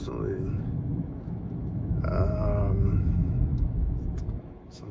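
Low, steady rumble of a car's engine and tyres heard from inside the cabin while driving, falling away sharply about four seconds in. A man's voice speaks briefly twice over it.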